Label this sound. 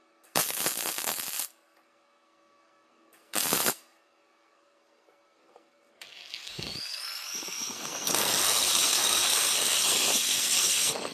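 angle grinder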